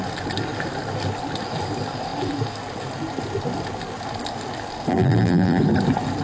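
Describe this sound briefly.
Scuba diver breathing through a regulator underwater.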